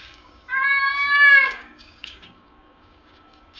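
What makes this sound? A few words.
cat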